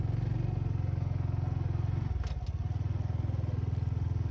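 Motorbike engine running close up while riding, with a steady pulsing note that changes slightly about one and a half seconds in, and a brief clatter just after.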